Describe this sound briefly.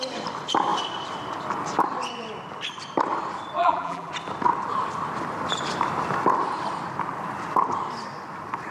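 Tennis rally on a hard court.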